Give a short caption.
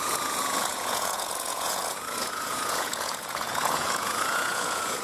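All-Power electric drill spinning a rubber-finger chicken plucker attachment, the fingers slapping and stripping feathers from a chicken carcass. The motor's whine rises and falls in pitch as the plucker is pressed against the bird.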